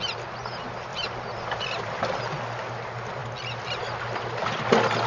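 Birds calling in short, repeated notes over a steady outdoor hiss, with a faint low hum underneath.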